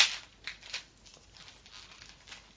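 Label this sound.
packaging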